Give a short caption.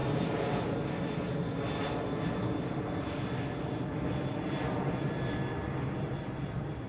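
Boeing 767-300ER's twin jet engines at climb power as the airliner passes overhead just after takeoff.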